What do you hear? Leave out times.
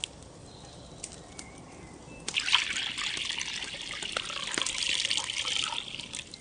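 Water dripping and trickling as grains are rinsed in a stainless steel colander.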